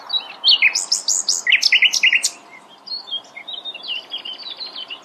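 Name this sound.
nightingale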